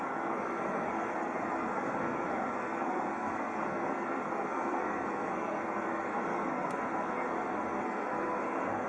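MAN sewer-cleaning truck running steadily while it stands, a constant mechanical drone with a faint steady whine.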